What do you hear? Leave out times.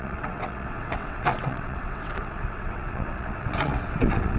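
Backhoe's diesel engine running as it digs.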